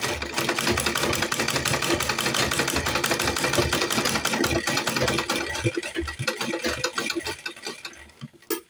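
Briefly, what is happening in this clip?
Manual black-head sewing machine stitching at a fast, even run of ticks, tacking an invisible zipper onto fabric.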